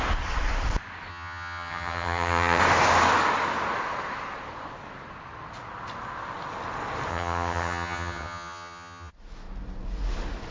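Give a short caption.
Two cars passing one after the other, each swelling and fading away.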